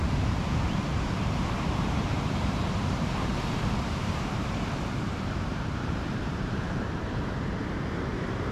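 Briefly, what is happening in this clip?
Steady rush of wind and sea water, with wind buffeting the microphone.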